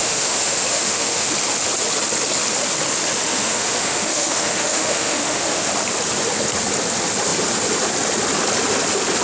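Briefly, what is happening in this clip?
Water rushing steadily along a small stream channel.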